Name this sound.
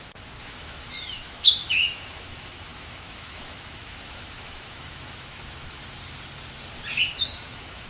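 bird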